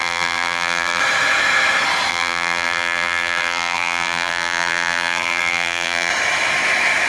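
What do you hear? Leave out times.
A mini hair dryer running steadily on its low setting, blowing poured acrylic paint across a canvas.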